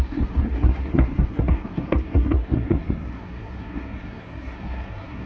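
Distant fireworks going off in a rapid run of booms and cracks for about three seconds, then a steady low rumble.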